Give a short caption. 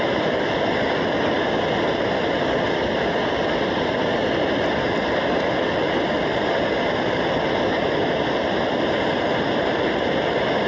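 River water rushing past the camp: a steady, even noise with no breaks or changes in level.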